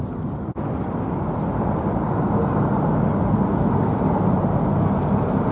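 Steady noise of city traffic, growing a little louder about one and a half seconds in, with a momentary break in the sound about half a second in.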